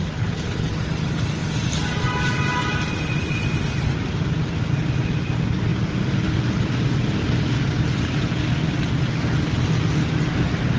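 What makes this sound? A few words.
road traffic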